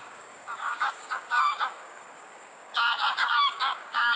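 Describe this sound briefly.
Common cranes calling: a run of rolling, trumpeting calls that starts faint and grows louder.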